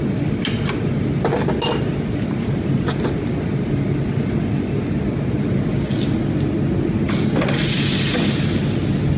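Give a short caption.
High-frequency blister welding machine running with a steady low hum, with three hissing bursts of air from its press.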